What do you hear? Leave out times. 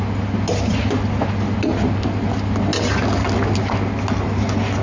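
Metal ladle stirring boiling curry broth in a metal pot, clinking against the pot several times over a steady low hum.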